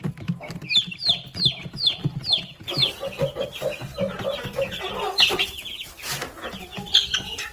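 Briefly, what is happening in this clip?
Young chickens peeping and clucking.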